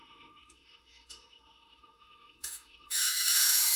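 A medical shear blade drawn across the spinning diamond wheel of a Twice as Sharp scissor sharpener, a light pass to take off the burr. After a few small ticks comes a short scrape about two and a half seconds in, then a loud hissing grind lasting over a second near the end.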